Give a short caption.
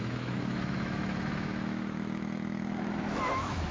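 Motorcycle and truck engines running in street traffic, their pitch shifting as they move.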